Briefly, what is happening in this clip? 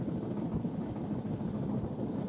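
Passenger train running at speed, heard from inside the coach near its open door: a steady rumble of wheels on the rails and coach running noise that doesn't let up.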